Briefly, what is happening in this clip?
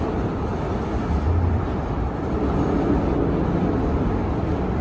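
Freight 'trash train' of flatcars loaded with green municipal-waste containers rolling past, a steady low running noise of wheels on rails.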